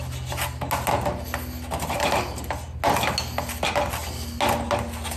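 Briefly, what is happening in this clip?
Steel pliers scraping and clinking against the slit-cut lower portion of a golf cart axle bearing as it is worked off the axle shaft.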